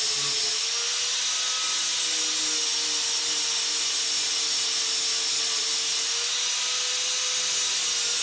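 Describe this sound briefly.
Electric angle grinder running steadily, grinding the cutting edge of a steel mower blade clamped in a vise; its whine rises and falls a little as the disc is worked along the edge.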